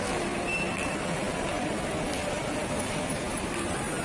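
Steady hubbub of a large indoor shopping mall: distant, indistinct voices with a few faint clicks.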